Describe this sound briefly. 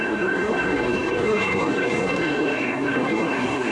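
VIA Rail passenger train of stainless-steel cars rolling past close by: a steady loud rumble of wheels on the rails, with a steady high-pitched ring over it.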